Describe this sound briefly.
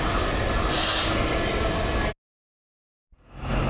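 Freightliner Class 66 diesel locomotive running past with its train of tank wagons, the engine giving a steady drone.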